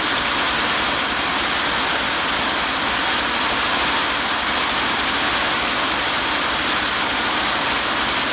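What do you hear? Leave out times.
Burmeister & Wain seven-cylinder two-stroke marine diesel (DM742 VT2BF90) running steadily at sea.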